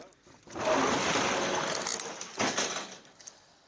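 Metal roller shutter garage door being lifted and rolling up: a couple of seconds of loud metallic noise, with a sharp knock just before it stops.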